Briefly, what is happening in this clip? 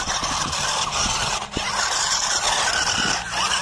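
Small electric motor and plastic gearbox of a 1/16-scale 4WD rock crawler RC car whining, the pitch wavering up and down as it climbs over loose dirt, over a rough steady hiss.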